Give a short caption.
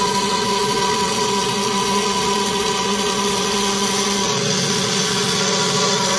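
Desktop CNC router's spindle running steadily.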